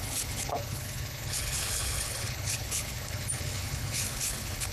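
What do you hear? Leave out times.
Knife shaving crisp slices off green mangoes into a bowl: a string of short, sharp cutting sounds at an uneven pace.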